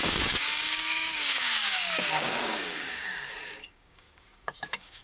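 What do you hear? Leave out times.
Angle grinder with an abrasive disc grinding rust off a steel shovel blade: a loud, rough grinding over the motor's steady whine.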